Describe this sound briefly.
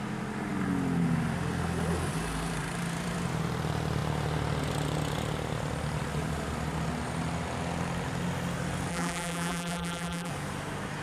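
An escort car's police-style siren chirps in about six short rising whoops, mixed with a couple of buzzy beeps.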